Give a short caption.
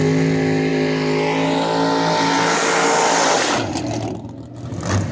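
Drag race car engines at the starting line.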